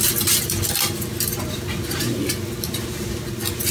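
Aluminum foil being handled and wrapped around a thin skewer: scattered light crackles and clicks, one sharper click about a second in, over a low steady hum.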